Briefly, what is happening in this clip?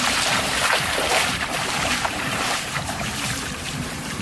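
Small, gentle waves of the Black Sea lapping and washing up a sandy shore. The wash is louder.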